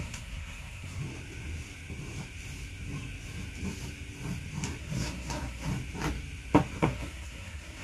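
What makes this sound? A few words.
pen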